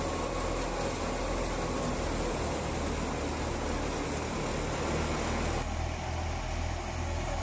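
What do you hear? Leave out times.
Tractor-driven multi-purpose thresher running steadily while mustard stalks are fed in: a loud, dense mechanical clatter over the low hum of the tractor engine.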